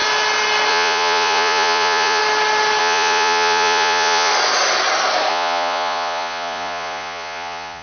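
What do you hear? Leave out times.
Handheld electric wood router running at full speed with a steady whine, cutting a 3/8-inch round-over along the edge of a board.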